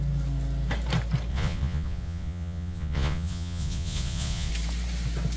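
Crawler excavator's diesel engine running under steady hydraulic load while the bucket tears a stump and roots out of the ground, with a cluster of sharp cracks and knocks of breaking wood about half a second in and another near the middle, and a rise of hiss in the second half.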